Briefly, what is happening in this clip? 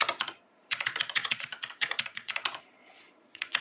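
Computer keyboard typing.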